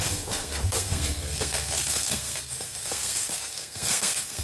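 Black plastic bag rustling and crinkling as hands pull it open and draw out a packaged box.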